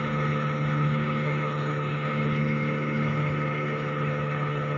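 Small outboard motor running steadily under way at one unchanging pitch, pushing the boat along.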